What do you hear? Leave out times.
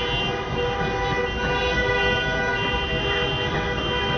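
Many car horns honking together without a break, horns held down in a victory celebration, over the low rumble of traffic.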